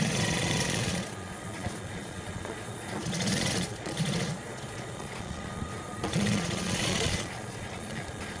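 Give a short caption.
Sewing machine stitching a fabric collar band, running in three short bursts with pauses between as the fabric is guided.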